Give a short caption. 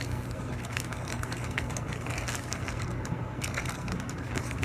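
Thin foil of a deflated Mylar balloon crinkling in irregular crackles as it is handled and unfolded, over a steady low hum.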